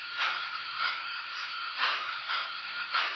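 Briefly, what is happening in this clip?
Paragon4 sound system of a Broadway Limited N scale Reading T-1 steam locomotive playing slow, uneven steam chuffs through its tiny speaker, over a faint low hum.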